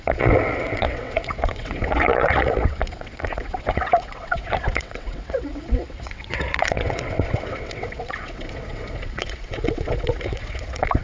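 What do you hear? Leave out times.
Water sloshing, splashing and gurgling around a submerged camera as a spearfisher swims with a speargun, in irregular bursts with sharp clicks over a quieter hiss.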